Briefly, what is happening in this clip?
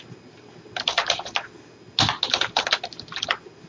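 Typing on a computer keyboard: quick runs of keystrokes in three bursts with short pauses between them.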